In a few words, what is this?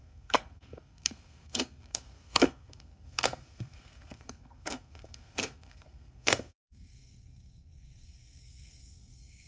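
slime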